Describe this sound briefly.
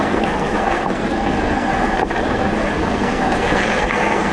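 Electric mountain bike riding along a gravel and dirt forest track: steady rumble and crunch of the tyres on the loose surface.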